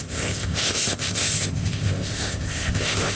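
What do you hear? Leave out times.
Blue paper shop towel rubbing over a pistol's slide and red-dot optic housing: a run of faint, irregular papery swishes.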